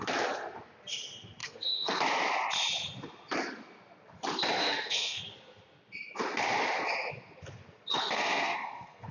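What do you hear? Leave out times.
Squash rally.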